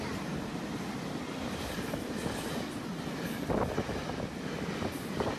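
TRA PP push-pull Tze-Chiang express coaches passing through at speed: a steady rail rumble with wheels clacking over the rail joints, and a few sharper knocks in the second half.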